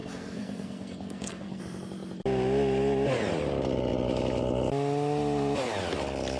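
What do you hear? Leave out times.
Motorised pole saw run in about five short full-speed bursts while cutting branches, each burst starting suddenly and winding down with a falling pitch when the trigger is released.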